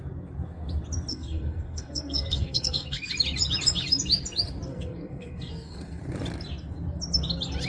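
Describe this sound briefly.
High-pitched chirping at a European goldfinch nest with newly hatched chicks, while the female feeds them.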